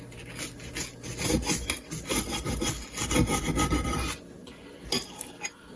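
Table knife sawing through a crispy, butter-toasted quesadilla tortilla: a run of rasping, crunching strokes that stops about four seconds in. A single sharp click follows about a second later.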